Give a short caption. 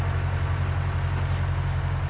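Tractor engine running steadily with a PTO-driven rear snowblower turning, heard close up, as the tractor makes a pass clearing a snowy road.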